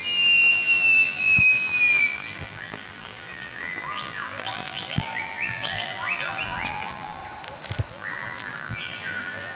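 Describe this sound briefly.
Rainforest ambience: a steady high insect drone, with gibbons calling in series of short notes that climb in pitch.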